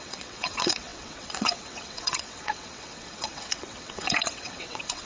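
Irregular small clicks and pops of water against an underwater camera housing, heard from just below the surface with little else behind them.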